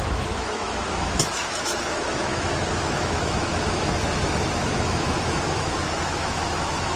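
Steady rush of air with a low hum underneath inside a Toyota Hiace van's cabin, the sound of its air conditioning running. A couple of faint ticks come about one and a half seconds in.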